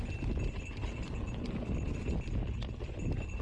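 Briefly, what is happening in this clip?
Mountain bike rolling fast down a rough dirt singletrack: tyres and frame rattling and knocking over roots and stones, with rumbling air and trail noise.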